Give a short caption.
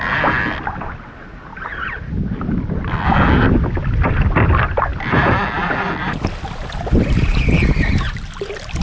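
Wind buffeting the microphone on a fishing kayak at sea.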